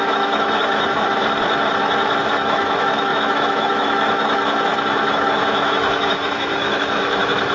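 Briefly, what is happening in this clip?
Milling machine spindle running an 18 mm four-flute HSS end mill, plunge-cutting straight down into ST41 steel. A steady hum with a few light clicks.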